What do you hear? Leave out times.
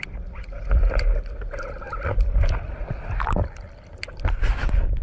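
Underwater sound picked up by a diver's camera: water movement and gurgling.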